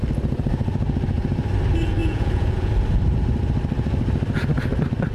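Motorcycle engine running steadily while riding, a dense low pulsing from its firing.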